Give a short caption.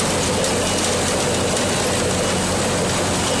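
Apple washing and grading line running: a potato grader with spiral rollers and conveyor belts gives a steady machinery hum under the continuous noise of apples rolling and tumbling along the rollers and belt.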